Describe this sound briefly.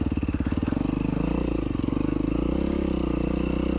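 Yamaha WR450F dirt bike's single-cylinder four-stroke engine running steadily as it rides along a dirt trail.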